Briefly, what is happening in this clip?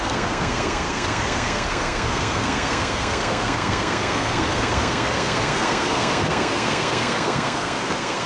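River water rushing and splashing through shallow riffles around a kayak, a steady rushing noise.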